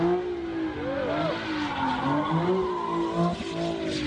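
Nissan 370Z's V6 held high in the revs, rising and dipping as the throttle is worked, with the rear tyres squealing as they spin through donuts.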